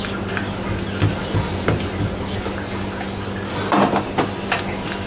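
Spatula stirring a tapioca-starch mixture in a glass bowl: soft scrapes and light clicks, with one louder knock about three and a half seconds in, over a steady low hum.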